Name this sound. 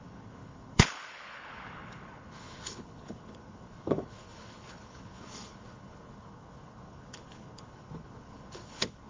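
rifle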